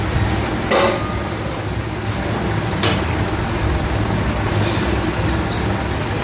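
Metal clanks from work at a bare motorcycle frame's steering head: one sharp, ringing clank about half a second in and a fainter one about two and a half seconds in, over a steady low hum.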